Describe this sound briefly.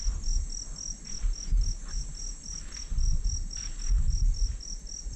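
Night chorus of crickets and other insects.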